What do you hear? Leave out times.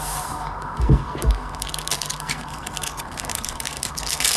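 Plastic trading-card pack wrapper being torn open and crinkled as the cards are pulled out.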